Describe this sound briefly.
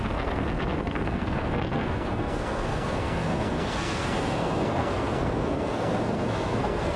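Motorboat running at speed over open water: a steady rush of wind across the microphone, with the churn of the wake and the engine underneath.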